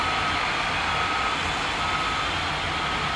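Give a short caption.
Diesel engines of bulldozers and dump trucks running under load.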